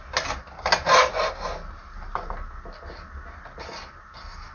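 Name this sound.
canvas handling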